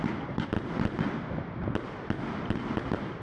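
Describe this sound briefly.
The U31415 Triplex, a 288-shot firework cake, firing continuously.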